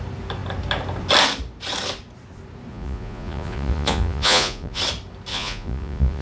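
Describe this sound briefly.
Workshop tools and metal parts being handled: a string of irregular clanks and scrapes over a steady faint hum.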